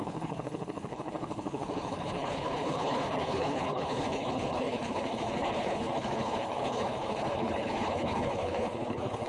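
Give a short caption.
Logging helicopter's rotor beating in fast, steady pulses over its engine whine.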